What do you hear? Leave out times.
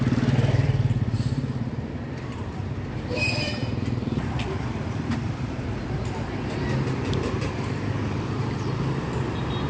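Street traffic: motorbike engines running and passing.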